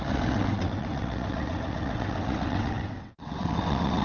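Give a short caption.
M88 armoured recovery vehicle's air-cooled V12 diesel engine running as the tracked vehicle drives onto a rail flatcar.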